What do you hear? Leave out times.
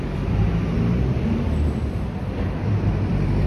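City street traffic: buses and cars running past.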